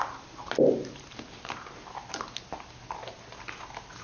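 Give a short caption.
A dog chewing and crunching crisp round cookies, with scattered small crunches throughout.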